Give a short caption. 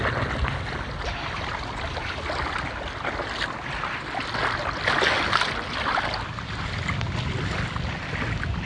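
Steady sea-water noise with low wind rumble on the microphone.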